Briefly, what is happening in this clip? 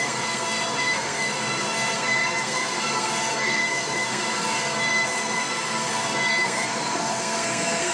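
CNC router spindle running steadily with a high whine as a 3/8" compression spiral bit cuts through a wooden dashboard panel, over the rush of the dust extraction.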